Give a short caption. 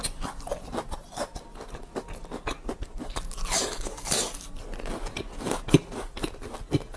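Crisp deep-fried purple rice cakes being bitten and chewed close to a clip-on microphone: a dense run of crackling crunches, with a few louder bites.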